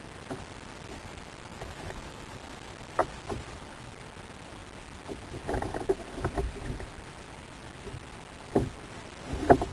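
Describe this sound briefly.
Knocks and taps on a kayak at sea while a fish is played on a jigging rod, over a steady hiss of wind and water.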